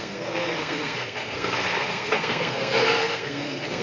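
Steady rustling and jingling of heaps of coins and banknotes being sorted by hand, with faint voices murmuring in the background.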